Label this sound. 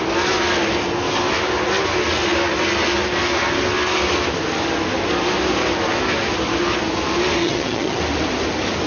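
race car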